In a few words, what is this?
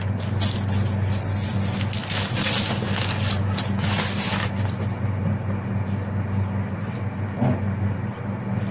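paper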